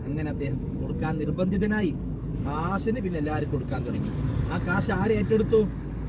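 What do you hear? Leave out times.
People talking inside a moving car, over the steady low rumble of the car's engine and road noise.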